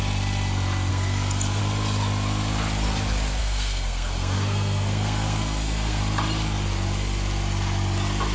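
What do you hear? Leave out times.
Off-road 4x4 buggy's engine running at low speed while it tows a boat trailer, its pitch rising and falling a little, with a few light knocks.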